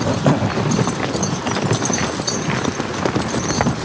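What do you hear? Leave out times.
Footsteps crunching over crusted snow and ice in a steady walking rhythm.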